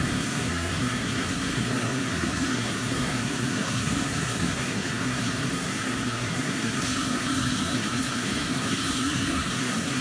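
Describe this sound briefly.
Mackerel frying in oil in a lidded wok, a sizzle under a steady mechanical hum.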